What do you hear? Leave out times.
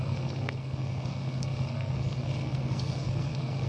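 Steady low mechanical hum with no change in pitch, with a few faint clicks over it.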